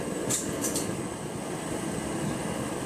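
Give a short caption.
Clayton and Lambert plumber's furnace burner running on vaporized Coleman fuel, a steady rushing noise from the pressurized flame.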